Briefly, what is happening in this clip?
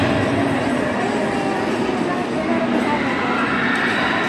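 Steady, even din of a busy indoor ice rink, with a low hum running under it throughout.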